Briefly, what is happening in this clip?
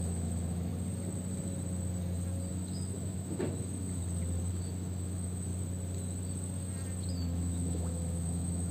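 Outdoor pond-side ambience: a steady high insect whine over a steady low hum.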